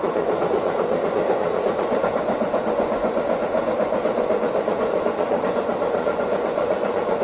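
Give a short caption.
Running noise inside a Matterhorn Gotthard Bahn metre-gauge train, with a rapid, steady knocking from under the floor: the sign of a flat spot on a wheel.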